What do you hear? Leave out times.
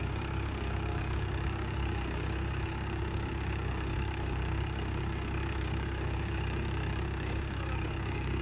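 Swaraj 843 XM tractor's diesel engine running steadily as it sits stuck in deep mud.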